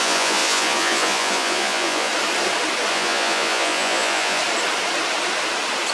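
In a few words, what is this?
background noise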